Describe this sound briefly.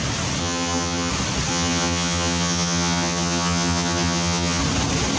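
Steady low rumble with a hiss over it: outdoor background noise, slowly getting louder.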